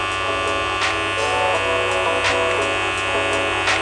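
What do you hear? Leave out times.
Wahl Senior hair clipper running with a steady buzz while it is pushed up through short hair at the side of the head, its blade lever fully open, with a few faint ticks along the way.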